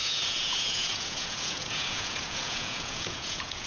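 Soft crinkling and rustling of disposable plastic gloves as hands pull apart boiled chicken on a platter, over steady outdoor background noise.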